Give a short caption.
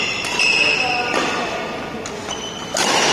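Badminton rally.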